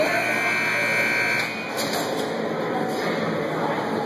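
Ice rink buzzer sounding one steady tone for about a second and a half just after the start, over the chatter and bustle of the arena.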